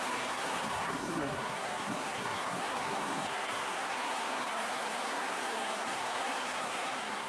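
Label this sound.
river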